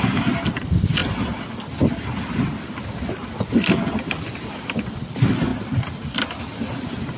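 Wooden dog sled running over snow: a steady scraping rumble from the runners, with irregular knocks and metallic rattles from the sled frame and its chain as it bumps along.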